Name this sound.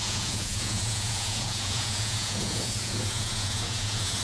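spray gun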